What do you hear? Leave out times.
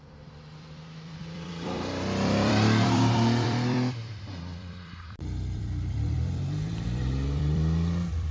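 Chevrolet Beretta's 60-degree V6 through a custom 2.5-inch exhaust, a valved chambered muffler feeding a fiberglass-packed muffler, heard in several drive-bys. Each time the car accelerates past, the exhaust note rises in pitch, swells loud and fades away.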